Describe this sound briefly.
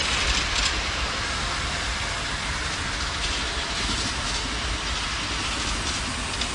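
Ride-on miniature train running along a raised track: a steady rumble of wheels on the rails with faint clicking.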